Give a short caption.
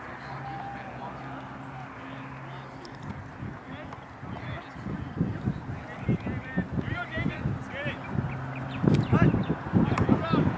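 Players' voices shouting and calling across an ultimate frisbee field, with words that can't be made out.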